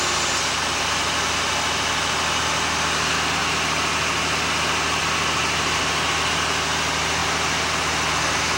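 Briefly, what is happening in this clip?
Small aircraft's piston engine and propeller running steadily, heard from inside the cockpit as a loud, even drone with a low hum and a wide rushing hiss.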